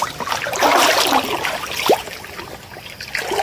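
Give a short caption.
Shallow creek water trickling and sloshing around a person wading knee-deep.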